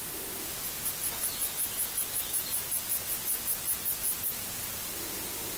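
White chalk in a brass porte-crayon scratching on toned paper in quick hatching strokes, about five a second, from about a second in until past the middle, all faint. A light tap is heard right at the start.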